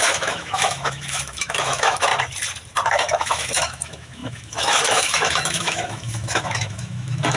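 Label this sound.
clatter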